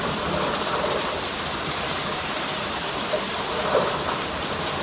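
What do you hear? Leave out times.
Rain falling steadily, a constant hiss.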